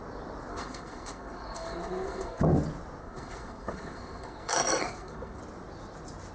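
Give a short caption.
Workshop clatter.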